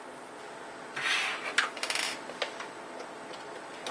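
Hands handling a yellow plastic road lamp. About a second in there is a short rasping rub, followed by several light clicks and taps.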